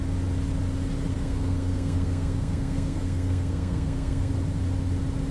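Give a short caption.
Harbour ferry's diesel engines running under way, a steady low drone with a hum of its own, over the rush of the churning wake water.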